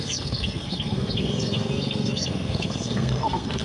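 A bird calling: a quick run of short, high chirps, about four a second, that stops about three seconds in.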